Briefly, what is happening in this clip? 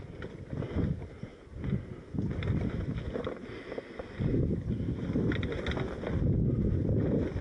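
Enduro bike ridden slowly over a rocky trail.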